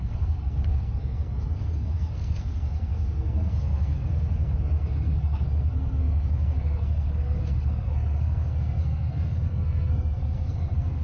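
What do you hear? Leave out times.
Steady low rumble of engine and road noise inside the passenger cabin of a moving coach bus.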